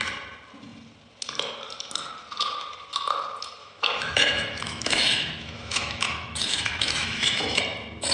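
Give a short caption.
Close-up eating sounds: biting into and chewing a cream-topped dessert.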